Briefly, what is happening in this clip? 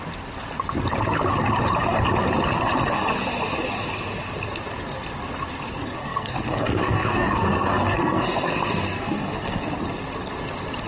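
Scuba diver breathing through a regulator underwater.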